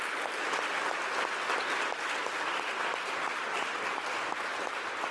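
Audience applause filling a large hall, with one nearby pair of hands clapping clearly above the rest at about three claps a second.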